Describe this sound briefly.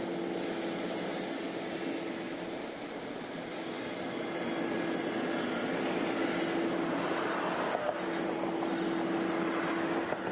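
Holder compact sidewalk tractor running, its front rotary broom spinning and brushing the pavement: a steady hum under a sweeping hiss.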